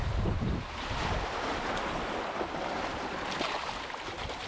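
Wind buffeting the microphone, heaviest in the first second and a half, over a steady rush of wind and small waves washing on a sandy lake beach.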